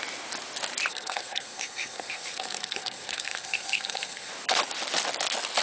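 Clear plastic shrink-wrap crinkling as it is pulled off a thick blue Blu-ray case, with scattered small clicks from the plastic case being handled and one sharp click about four and a half seconds in.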